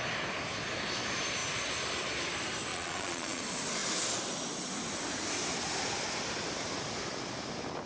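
Boeing 737-900ER's CFM56-7B turbofan engines on final approach, passing low overhead: a loud, steady rush with a high fan whine that is strongest about three and a half to four and a half seconds in, as the jet goes directly over, then eases as it moves away.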